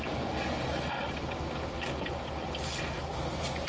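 A steady low rumble with a few brief rustles and scrapes as plastic tarpaulin sheeting brushes against the handheld phone.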